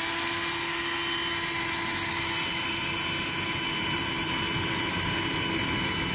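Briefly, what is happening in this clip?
Handheld vacuum cleaner switched on and used as a blower on a wood fire.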